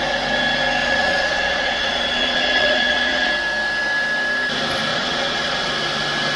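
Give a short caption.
Belt grinder running, with a steel kitchen-knife blade ground against its abrasive belt to take out a chip in the edge.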